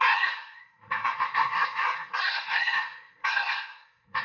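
Ya Ya Calls "Traffic Control" snow goose call blown by mouth: rapid runs of murmuring chatter alternate with four sharp, higher yelping notes, one near the start and three in the middle. It imitates relaxed snow geese on the ground.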